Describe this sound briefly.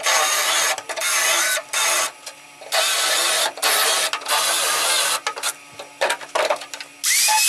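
Pneumatic air hammer with a chisel bit cutting through rusty sheet steel over a car's rear frame rail, in many short bursts.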